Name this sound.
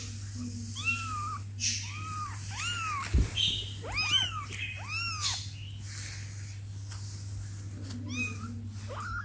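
kitten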